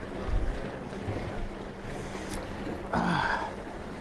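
Wind buffeting the microphone over surf washing against jetty rocks. About three seconds in comes one loud, short voice sound whose pitch falls.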